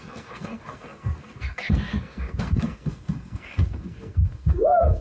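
Irregular thumps and rustling from a handheld camera being carried quickly. Near the end comes one short call that rises and falls in pitch.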